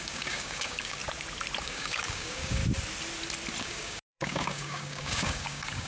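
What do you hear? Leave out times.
Hands sloshing and splashing through shallow muddy water and soft mud while groping for fish, in irregular wet splashes and scrapes.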